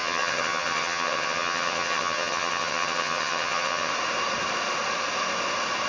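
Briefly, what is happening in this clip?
Hot-air plastic welding gun blowing steadily, a loud hiss with a faint whine, as it melts a plastic filler rod into a crack in a plastic tank.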